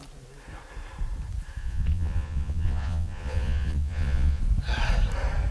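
Wind rumbling on the microphone outdoors, with hard breathing and a few muffled words near the end.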